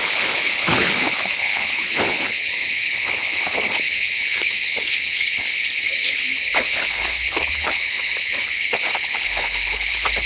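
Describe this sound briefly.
Steady chorus of night insects, a continuous high-pitched buzzing, with scattered sharp clicks and knocks on top.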